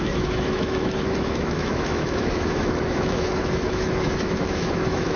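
Motorbike running steadily at riding speed, with a faint even hum and road and wind noise from travelling on a wet road.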